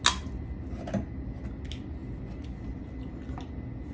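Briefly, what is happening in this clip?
Irregular small clicks and cracks of crab shell being picked apart by hand.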